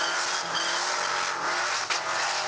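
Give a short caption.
Sedan doing a burnout: its engine held at high revs while the rear tyres spin and squeal against the track.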